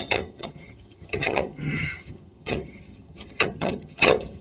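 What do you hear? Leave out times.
Irregular knocks, clicks and scraping of metal as a compressed rear coil spring, held in a spring compressor, is worked back into its seat on a Land Rover Discovery's axle.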